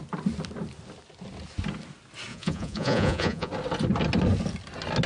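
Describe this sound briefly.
Wooden rowboat being rowed: the oars knock and creak in their metal oarlocks, with water splashing around the blades.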